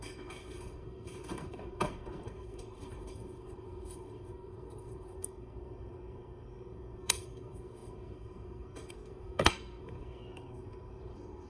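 Small clicks and handling noises from working thin hookup wire with fingers and wire cutters, with three sharp snaps, one about one and a half seconds in and two louder ones later, over a steady low hum.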